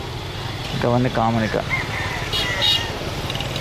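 Motorbike engine idling with a steady low rumble, with a few words of a voice about a second in.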